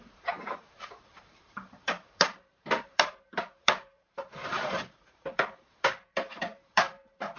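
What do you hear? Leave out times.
Hammer blows on a hoop driver, driving the metal hoops down onto an oak barrel after its head is fitted.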